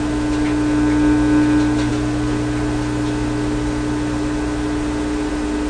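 Steady hum from a 6V6 vacuum-tube PA amplifier through its speaker, with the volume up on the phono input. The hum comes from the very high impedance input and is more noticeable than expected.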